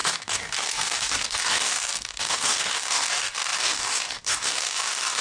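Thin clear plastic bag crinkling and rustling in irregular bursts as small items are packed back into it by hand.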